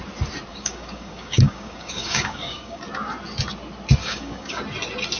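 An epoxy-coated cattle skull being handled and turned: scattered light clicks and knocks, the loudest a sharp knock about one and a half seconds in.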